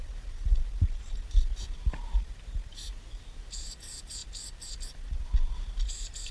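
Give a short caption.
Aerosol spray paint can hissing in about seven short bursts of different lengths as paint is sprayed onto a freight wagon's metal side, over a low rumble with soft thumps.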